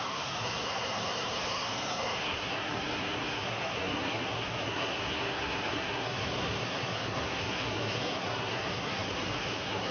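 Rain falling steadily: a loud, even hiss with no breaks.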